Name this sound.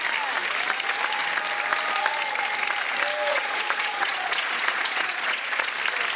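audience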